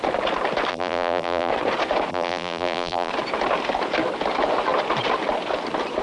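Horse hoofbeats, a fast, dense run of hoof strikes.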